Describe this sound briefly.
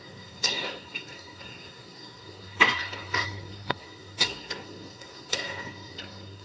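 Metal ladle stirring onion bhaji in a steel kadhai of hot oil.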